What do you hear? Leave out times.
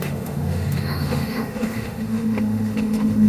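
A person chewing a mouthful of fried fish sandwich, with soft, faint chewing clicks over a low steady hum.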